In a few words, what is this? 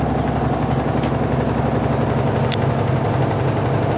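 motor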